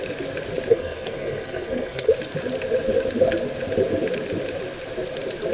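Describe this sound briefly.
Scuba diver breathing through a regulator underwater.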